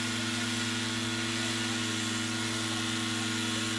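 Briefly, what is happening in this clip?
Portable fire pump's engine running hard at high speed, drawing water from a portable tank.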